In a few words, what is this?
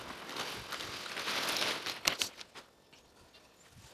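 soil handling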